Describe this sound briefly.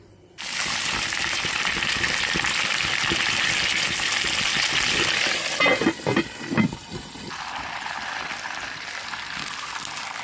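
Chicken pieces frying in hot oil in a cast-iron skillet, a steady loud sizzle.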